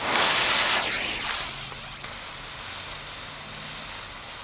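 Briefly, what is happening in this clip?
A jet torch lighter clicks on and hisses at a firecracker's fuse.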